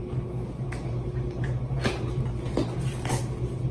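Small cardboard palette box being worked open and torn by hand: a few sharp clicks and short tearing rustles, mostly in the second half, over a steady low hum.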